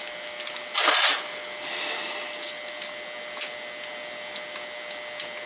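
Small metal clicks and a brief clinking rattle about a second in, from a screwdriver bit being handled in a bit driver, followed by a few faint ticks.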